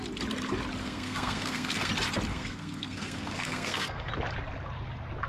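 Lake water lapping against shoreline rocks under a steady low hum, with scattered faint wooden clicks of a kendama being played.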